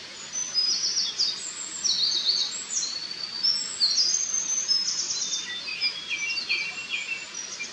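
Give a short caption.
Eurasian wren singing.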